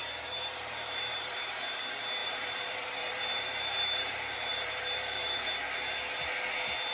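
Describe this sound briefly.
Hot Tools One Step Blowout Volumizer hot-air brush running on its low setting: a steady rush of blown air with a high motor whine.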